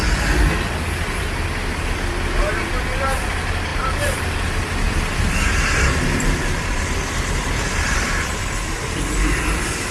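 Road traffic: cars and vans driving past, a steady low rumble.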